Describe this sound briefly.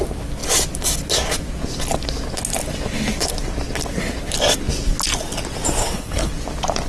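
Close-miked chewing of a Hershey chocolate chip cookie donut: irregular crunches and wet mouth clicks.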